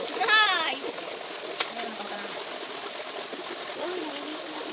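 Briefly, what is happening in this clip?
Metal cooking pots and a wok being scrubbed and rinsed by hand in shallow river water, with occasional sharp clinks of metal, under people's voices.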